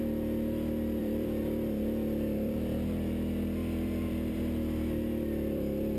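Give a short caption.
Off-road vehicle engine running hard along a dirt trail, its pitch rising and falling as the throttle opens and closes.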